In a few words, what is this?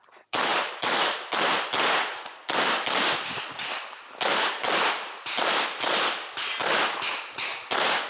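pistol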